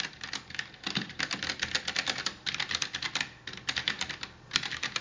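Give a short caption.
Womier K66 mechanical keyboard with Gateron red switches being typed on in quick flurries with a few short pauses, each key pressed all the way down so it clacks as it bottoms out: a decent amount of sound.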